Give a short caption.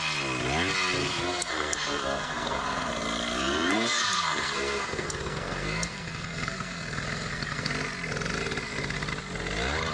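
Vintage twinshock trials motorcycle engine running with constant throttle changes.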